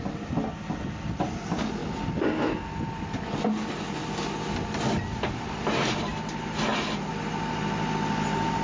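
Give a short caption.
Backhoe's diesel engine running steadily under hydraulic load, while its steel bucket scrapes and knocks against rock and hard clay in a deep trench, with many sharp clanks and scrapes.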